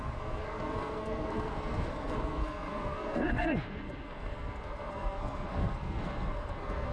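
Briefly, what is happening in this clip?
Riding a bicycle on a tarmac path: steady wind buffeting on the microphone and a rumble from the tyres, with a faint steady whine underneath.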